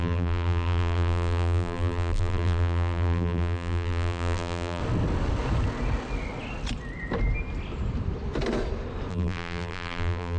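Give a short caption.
Steady wind noise on the microphone and tyre rumble from a mountain bike rolling along asphalt.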